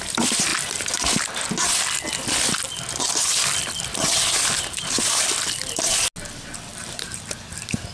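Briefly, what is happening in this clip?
A hand squishing and kneading minced pork in an aluminium bowl: wet squelching and slapping with small clicks against the metal.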